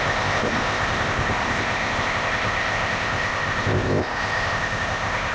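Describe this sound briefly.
Cat C15 diesel engine of a Freightliner tandem-axle grain truck running steadily while the hydraulic hoist tips the box up.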